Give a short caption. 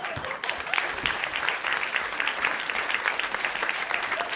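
A large audience applauding.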